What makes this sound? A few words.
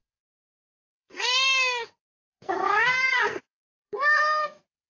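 cat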